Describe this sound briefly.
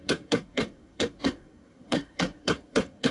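A small hammer tapping a retaining pin into the receiver of a CZ Scorpion Evo carbine.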